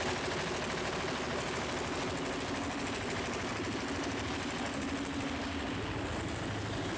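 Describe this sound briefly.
Kirloskar 10 HP water-cooled single-cylinder diesel engine on a lift concrete mixer, running steadily with a fast, even knock shortly after being hand-crank started.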